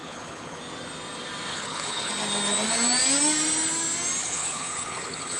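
Electric ducted fans of a radio-controlled A-10 Warthog foam model flying overhead, making a jet-like whine. The pitch dips and then climbs again, and the sound is loudest about three seconds in.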